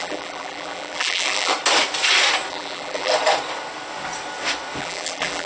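Rummaging for a pen: a few short bursts of clattering and rustling as small objects are shifted about, the loudest about one and a half seconds in, with a lighter one a second later.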